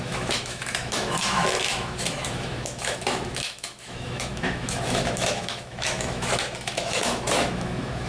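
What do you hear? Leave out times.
Plastic packaging crinkling and rustling close to the microphone as a product is unwrapped: a dense, irregular run of crackles and clicks.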